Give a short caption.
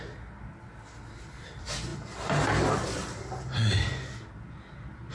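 A man's heavy breathing from exertion during push-ups.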